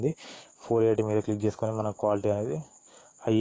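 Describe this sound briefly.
A man talking, with a steady high-pitched whine running unbroken underneath.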